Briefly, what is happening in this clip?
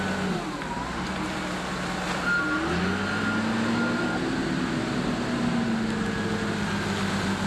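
Wheel loader's diesel engine revving up and down as it pushes and scoops mud, its reversing alarm beeping in two runs.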